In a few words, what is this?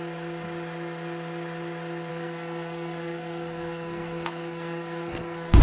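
noise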